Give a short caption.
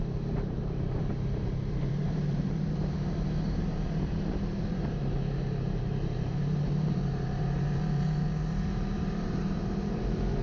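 Polaris RZR XP 1000 side-by-side's parallel-twin engine running while driving, its pitch stepping up and down with the throttle.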